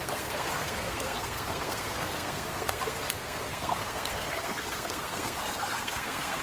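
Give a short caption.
River water running steadily over a shallow bed.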